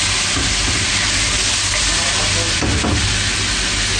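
Shrimp and calamari sizzling in hot oil in a frying pan as they are stirred. Two sharp knocks come close together about three seconds in.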